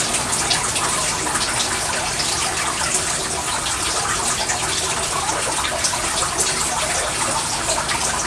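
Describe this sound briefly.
Steady trickling water, with many small drips and splashes.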